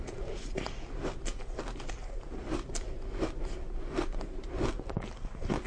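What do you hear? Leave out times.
Shaved ice being bitten and chewed: a dense, continuous run of crisp crunches and crackles.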